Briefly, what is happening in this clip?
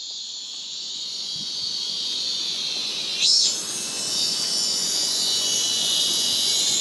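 A high, steady insect chorus in outdoor ambience.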